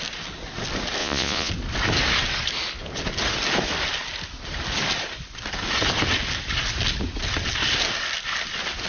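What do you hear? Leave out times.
Wind rushing over the microphone while skis scrape and hiss across icy, firm snow.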